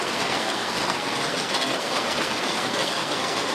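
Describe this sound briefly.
Steady rain falling on hard surfaces, an even, unbroken hiss that holds the same level throughout.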